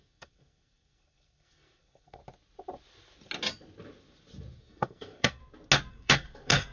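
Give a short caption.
A split-head mallet striking a metal hand-setting tool about a dozen times, driving a closure fastener through vegetable-tanned leather onto a poly board.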